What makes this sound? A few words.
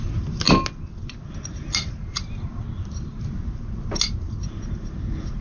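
utensils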